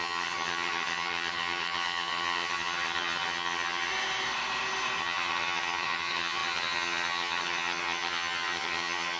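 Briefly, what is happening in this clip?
Handheld electric hot-air blower running steadily, a rushing blow with a constant hum tone, as it heats wet epoxy resin on a canvas to make it flow and move.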